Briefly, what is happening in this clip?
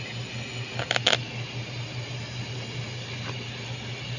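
A handful of sharp clicks and short clatters of parts and tools being handled in a car's engine bay during spark plug and ignition coil work. A steady low hum and hiss run underneath.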